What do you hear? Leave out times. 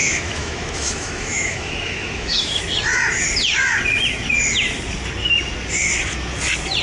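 Birds calling and chirping.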